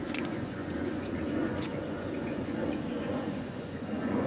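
A steady, thin, high-pitched insect trill over a low, even background hum, with a couple of faint clicks just after the start.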